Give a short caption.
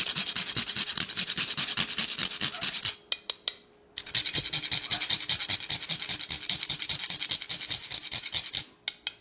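A cinnamon stick grated on a fine metal rasp grater.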